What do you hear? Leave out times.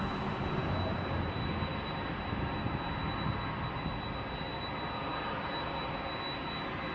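Boeing 747-400 freighter's four jet engines at taxi power.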